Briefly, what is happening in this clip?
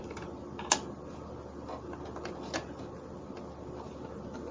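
Clamp multimeter's continuity beeper giving five short high beeps, each the sign of a closed circuit between the test probes, among sharp clicks and knocks of the probes and hands against the contactors and breakers.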